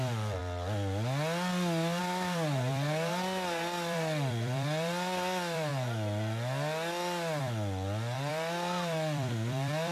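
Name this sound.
chainsaw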